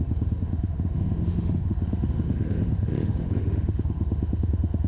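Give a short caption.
MRF 140 RC pit bike engine running at low revs.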